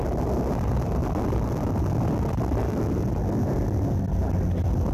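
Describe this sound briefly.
Vehicle in motion: a steady low rumble with wind buffeting the microphone.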